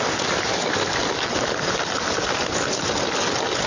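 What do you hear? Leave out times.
Steady rush of wind and surf, with scattered crunching and rattling as a fully loaded touring bike is pushed over gravel and rough ground.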